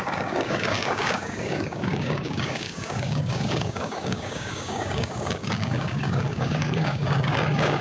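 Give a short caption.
Wind rushing over the microphone on a moving motorcycle, mixed with engine and road noise.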